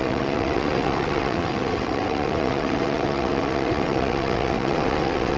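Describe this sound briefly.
Siemens Desiro VT642 diesel multiple unit approaching and passing close by.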